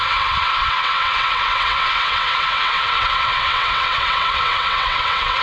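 Zipline trolley pulleys running fast along the steel cable, a steady high whine, with wind rumbling on the microphone.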